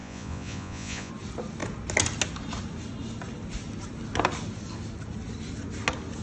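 A few light taps and knocks from hands handling pieces of milk candy on a plastic-covered table, over a low steady hum.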